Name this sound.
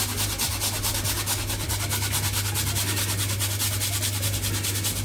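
grater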